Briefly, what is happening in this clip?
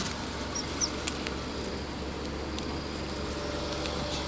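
Steady outdoor background hiss over a low hum.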